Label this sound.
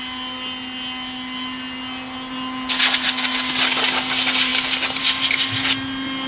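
air blowgun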